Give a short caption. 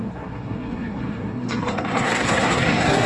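Flatbed tow truck running with a constant hum.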